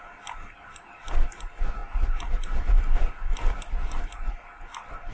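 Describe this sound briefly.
Irregular, scattered clicks of computer input devices at a desk, with a low rumble underneath.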